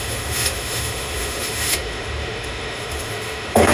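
Clear plastic parts bag crinkling as it is handled, with faint rustles and then one loud, short crackle near the end.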